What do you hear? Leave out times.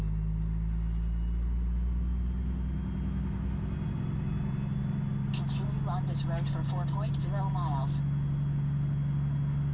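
Semi truck's diesel engine running at low road speed, heard from inside the cab.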